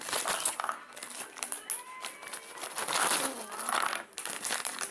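Shiny foil-lined plastic cookie packet crinkling as it is handled and scrunched in the hands, in irregular crackling bursts, loudest about three seconds in and again about a second later.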